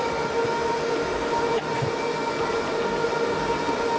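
HPE DL560 Gen10 rack server's cooling fans running steadily under benchmark load: an even rush of air with a whine of several steady tones.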